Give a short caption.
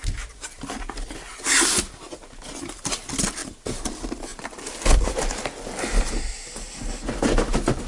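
A sealed cardboard shipping case being opened and unpacked by hand. Cardboard scrapes and rustles.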